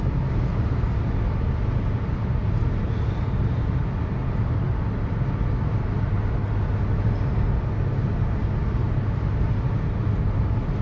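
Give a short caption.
Steady low road and engine rumble inside a car's cabin at highway speed.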